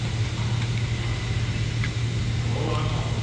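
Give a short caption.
A steady low hum, with a few sharp clicks from a plastic lid being prised off a small side cup.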